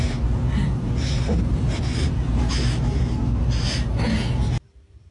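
Rapid, noisy breathing in short puffs, about two a second, over a low rumble; it cuts off sharply about four and a half seconds in.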